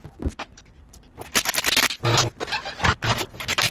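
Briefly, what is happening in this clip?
Scattered scrapes, rustles and clicks in short irregular bursts: hands and tools working at a car wheel, with shuffling on a concrete shop floor.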